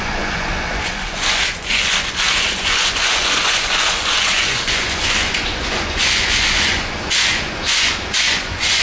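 Dried raisins rustling and rattling in a plastic colander as they are stirred and rubbed by hand, in irregular strokes starting about one and a half seconds in, over a steady low kitchen hum.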